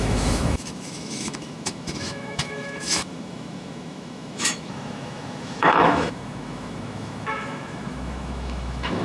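Light scrapes and small knocks of marking tools on a wooden block: a steel square laid against the wood and a marker pen drawing lines. One louder, sharp knock comes just past the middle.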